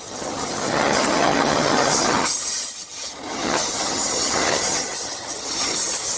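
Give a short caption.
Autorack freight cars rolling past close by: a steady rumble and rattle of steel wheels on rail, with high, wavering wheel squeal running over it.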